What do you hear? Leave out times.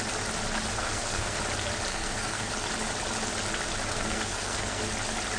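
Fish-head curry bubbling at a steady simmer in a kadai.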